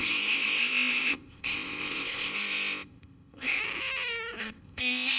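Asian small-clawed otter giving drawn-out, wavering whining calls, about five in a row, each a second or so long with short breaks between.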